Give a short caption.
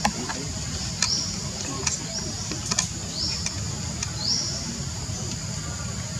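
Outdoor background sound.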